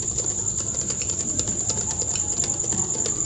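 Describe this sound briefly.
Hand stirring with a metal utensil in a glass bowl of thick egg and dry-milk batter: many light clicks and scrapes against the glass. A steady high-pitched cricket trill runs under it and is the loudest sound.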